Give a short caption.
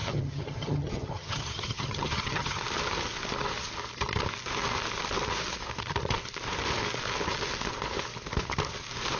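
Hands squeezing and crumbling reformed gym chalk in a heap of chalk powder.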